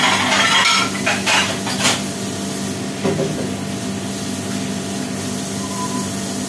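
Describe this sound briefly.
Dishes and cutlery clinking and knocking in a kitchen sink as they are washed by hand, in scattered clusters of clatter over a steady background hum.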